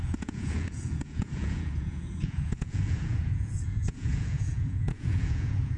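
Aerial fireworks bursting: a rapid string of sharp bangs with crackling and hiss between them.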